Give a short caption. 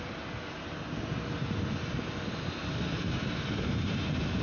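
Railway sounds around an Alstom H3 hybrid locomotive.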